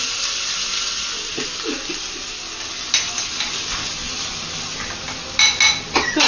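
Onion and green chilli sizzling in hot oil in a small tempering ladle as they are stirred and sautéed, a steady frying hiss. Near the end a spoon clinks and scrapes sharply against the metal several times.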